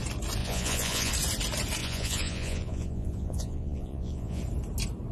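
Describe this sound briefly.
Steady low rumble inside a car, with a paper food wrapper rustling and scraping and scattered small clicks.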